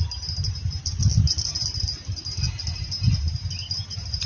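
Insects chirping in a steady, high-pitched pulsing chorus, with a low rumble underneath.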